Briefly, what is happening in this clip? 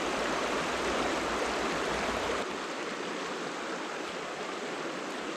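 Shallow stream riffle rushing steadily over stones, a constant hiss of moving water.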